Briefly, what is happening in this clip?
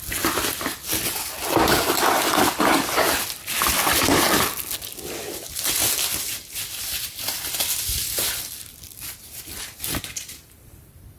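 Cardboard packaging being handled and opened and bubble wrap crinkling and rustling as a flashlight is unwrapped, with scattered clicks and scrapes.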